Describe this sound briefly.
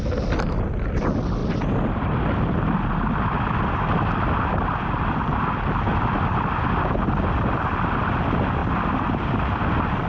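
Windsurf board (Starboard Isonic 117) planing at speed over choppy water: a steady rushing hiss of water and spray under the hull, over a heavy rumble of wind buffeting the microphone.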